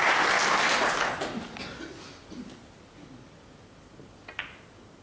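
Arena audience applauding a pot in a snooker break, the clapping dying away over the first two seconds. Then a quiet hall, broken about four and a half seconds in by a sharp click of snooker balls being struck, with a fainter knock just after.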